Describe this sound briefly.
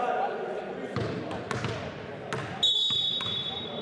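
Basketball game sounds echoing in a gym: the ball bouncing on the court, short high sneaker squeaks, and players' voices.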